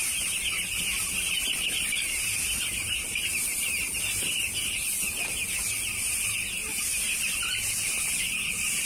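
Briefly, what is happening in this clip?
A large flock of eight-day-old broiler chicks peeping together.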